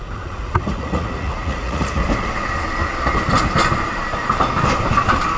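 Streetcar passing close by, its wheels rumbling and knocking on the rails, with a steady high whine building in the second half as it goes past.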